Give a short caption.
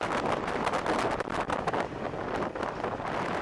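Case 580 Super M backhoe's four-cylinder diesel engine running steadily, with gusty wind buffeting the microphone.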